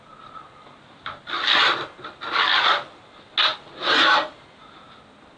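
Pen and brass straightedge rubbing and scraping on a plywood board in three strokes of about half a second each, with one sharp tap shortly before the last stroke.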